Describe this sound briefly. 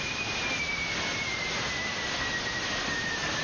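Spinning firework wheel burning with a steady loud hiss and faint crackle.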